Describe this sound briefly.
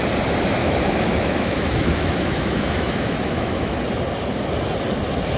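Sea surf washing onto a sandy beach in a steady rush, with wind buffeting the microphone.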